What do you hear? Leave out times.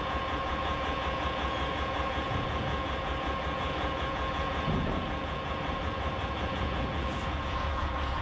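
MÁV M47-class (478 227) diesel locomotive engine.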